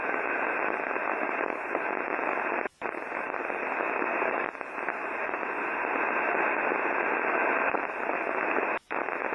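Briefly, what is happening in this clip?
Shortwave radio static and hiss from a WebSDR receiver set to a narrow, roughly 2.5 kHz voice passband.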